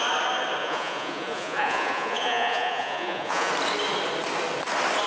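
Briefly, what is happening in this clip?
Badminton rackets striking a shuttlecock again and again through rallies, sharp cracks echoing in a large hall, over indistinct voices.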